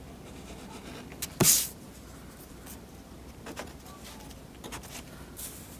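Green felt-tip marker writing and drawing on a paper worksheet: a few short strokes over near-silent room tone, the loudest about one and a half seconds in.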